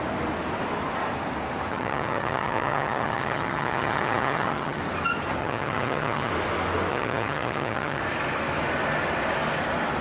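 Road traffic going round a roundabout over a steady hiss, with a heavy lorry's diesel engine rumbling past about halfway through.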